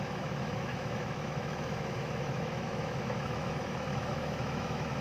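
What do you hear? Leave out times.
JCB backhoe loader's diesel engine running steadily as the machine works its loader and backhoe hydraulics.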